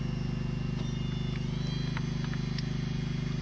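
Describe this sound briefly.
Machinery running steadily with a constant low mechanical hum that does not change in pitch or level.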